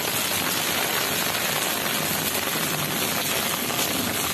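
Heavy monsoon rain pouring down steadily onto a flooded concrete courtyard.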